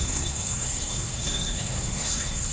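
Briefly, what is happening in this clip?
Creekside outdoor ambience: a steady low rushing noise with a faint steady high ringing and a few light ticks.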